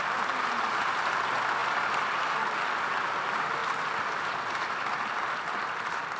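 Audience applauding steadily, dying down a little near the end.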